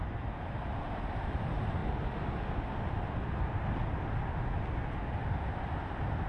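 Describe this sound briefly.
Wind rushing over an action camera's microphone on a moving bicycle, mixed with road and traffic noise.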